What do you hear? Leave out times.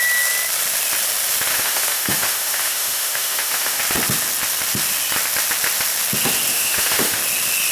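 Consumer fireworks firing: several sharp bangs in quick succession, some with short whistles.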